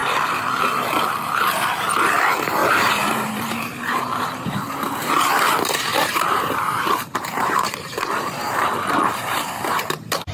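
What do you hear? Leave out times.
Skateboard wheels rolling over a concrete skatepark bowl, with several sharp clacks of the board and trucks striking the concrete.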